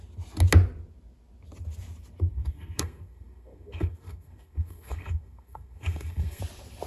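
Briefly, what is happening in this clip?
Close handling noise of fingers rubbing, scraping and pulling at the rubber door seal of a front-loading washing machine.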